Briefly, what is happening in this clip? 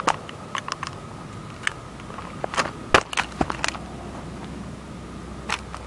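A 1:18 scale model toy car cracking and snapping under sneaker soles as it is stomped and trampled: irregular sharp cracks and crunches, in clusters.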